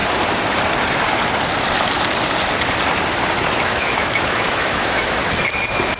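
Mountain stream rushing steadily over rocks. From about three and a half seconds in comes a light, high metallic tinkling a few times, and near the end a brief louder rustle.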